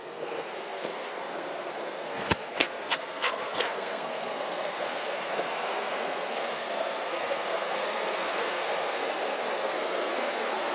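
River rapids rushing over rocks: a steady rush of water that grows louder as it is approached. A quick run of five sharp knocks comes a couple of seconds in.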